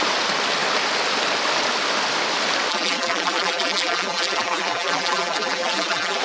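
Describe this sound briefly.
Shallow mountain stream rushing over rocks.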